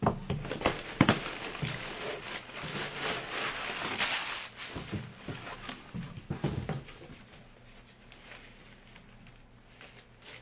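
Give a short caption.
Cardboard box being opened and brown packing paper crumpling and rustling as a hand digs through it, with knocks and scrapes of handling.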